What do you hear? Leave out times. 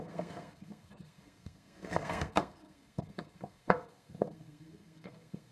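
Kitchen knife cutting raw turnip into cubes, each cut ending in a sharp knock of the blade on a wooden surface, in a few irregular groups of cuts.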